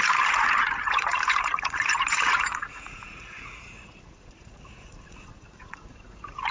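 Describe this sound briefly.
A scuba diver's exhaled breath bubbling out of the regulator close to the mask-mounted camera.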